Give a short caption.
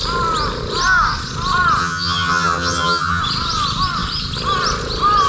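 Stray cat purring loudly at close range while its head is stroked: a steady low rumble that swells and eases with each breath.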